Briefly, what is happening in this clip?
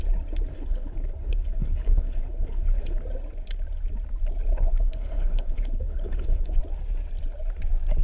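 Underwater sound picked up by a camera in a waterproof housing: a steady low rumble of moving water.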